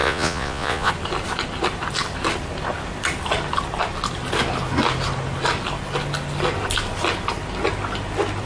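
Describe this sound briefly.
Close-up chewing and crunching of crunchy green papaya salad.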